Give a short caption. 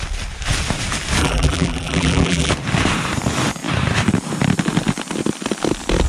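Nylon camping gear crinkling and rustling as it is handled.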